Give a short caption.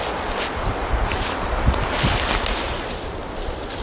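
Footsteps and rustling through undergrowth and leaf litter on a forest floor, with irregular small cracks and occasional low rumbles.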